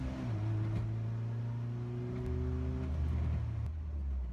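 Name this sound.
car engine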